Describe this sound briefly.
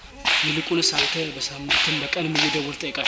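A man's low voice speaking in short broken phrases, with two stretches of hiss laid over it.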